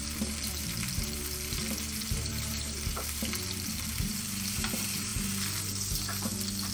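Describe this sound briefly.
Tuna loin searing in very hot sesame and olive oil in a frying pan: a steady sizzle with scattered pops and crackles.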